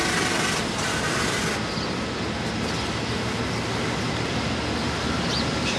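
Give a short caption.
Passenger carriages of the Overland rolling slowly past along a platform as the train pulls away, a steady low rumble.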